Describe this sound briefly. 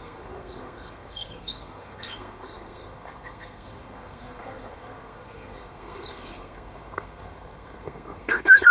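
Eastern rosella calling: a few short bursts of fast, harsh chattering notes.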